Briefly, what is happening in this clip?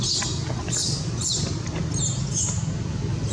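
Baby long-tailed macaque crying.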